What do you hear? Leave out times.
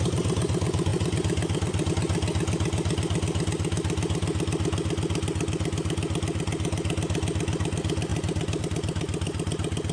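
2012 Victory High Ball's Freedom 106 V-twin engine idling steadily, a dense, even run of exhaust pulses.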